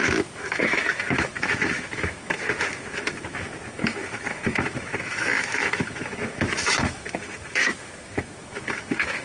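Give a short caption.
Long cardboard poster box being handled and opened on a tabletop: irregular taps, knocks and scrapes of cardboard and paper.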